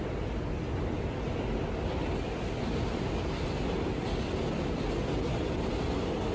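Steady running noise of an R142 subway car in motion, heard from inside the car: wheels on the rails and the car's rumble, even and unbroken, a touch brighter from about two seconds in.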